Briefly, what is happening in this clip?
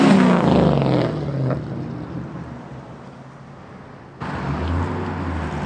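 LS V8 in a Nissan 240SX accelerating hard past.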